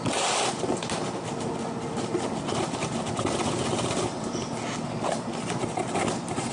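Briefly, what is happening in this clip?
Hands pulling and prying at a taped-shut cardboard box.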